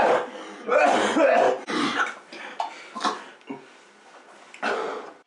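A man coughing and spluttering in about five harsh bursts, strongest in the first two seconds and weaker after. It is his reaction to a mouthful of food he finds disgusting.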